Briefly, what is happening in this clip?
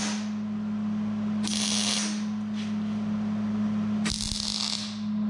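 MIG welder switched on and humming steadily, its transformer and cooling fan running.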